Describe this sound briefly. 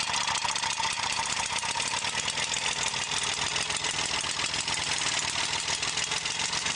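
Vintage ATCO lawnmower's Villiers engine being kick-started.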